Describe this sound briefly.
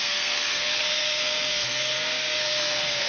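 Angle grinder grinding mill scale off a steel box frame, running steadily under load.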